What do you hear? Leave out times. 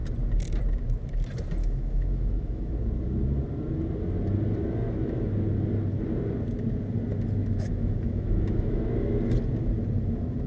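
Car engine running inside the cabin while driving on a snowy road, its pitch slowly rising and falling as the revs change.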